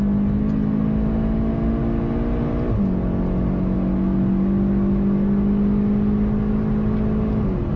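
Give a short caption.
In-car sound of a VW Golf 7 GTI TCR's turbocharged four-cylinder engine pulling hard.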